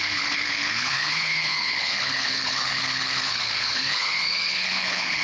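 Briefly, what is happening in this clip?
Small pull-start model engine of a rebuilt diesel-electric model tram running continuously on its first start.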